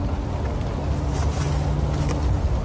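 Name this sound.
plastic wrap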